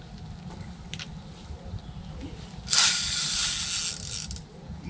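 A fishing reel ratcheting in one continuous buzz for about a second and a half, starting about three seconds in, while a hooked fish is being played.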